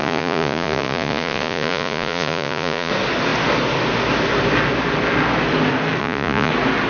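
Race car engines running in the pits, a loud, steady rumble with several held engine tones and no break.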